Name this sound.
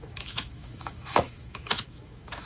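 playing cards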